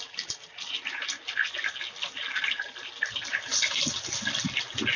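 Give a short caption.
Hot oil sizzling and crackling in a pan as wet, freshly washed raw chicken pieces go in on top of frying onions and green chillies. A few soft thuds of pieces landing come later on.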